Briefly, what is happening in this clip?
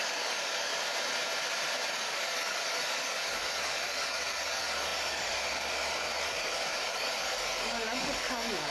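Essentials handheld hairdryer running steadily, blowing air onto hair as it is brushed through.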